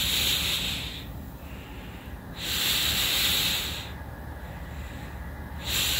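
Person breathing close to the microphone: three slow, hissy breaths about three seconds apart, over a faint steady low rumble.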